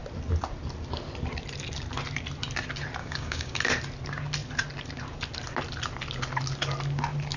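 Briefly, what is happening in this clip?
Dog chewing and biting raw meat up close.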